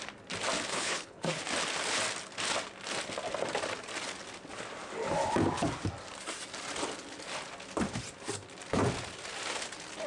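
Clear plastic bag crinkling and rustling as a heavy boxed battery is lifted out of a cardboard box and unwrapped, with a few dull knocks along the way.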